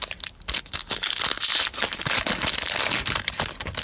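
Foil wrapper of a Panini Prizm baseball card pack being torn open and crinkled by hand. A dense crackle starts about half a second in, is loudest in the middle, and fades near the end.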